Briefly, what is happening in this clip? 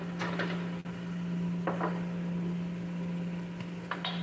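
Steady low electrical hum of a running kitchen appliance, with about half a dozen light knocks and clicks of kitchenware scattered through it.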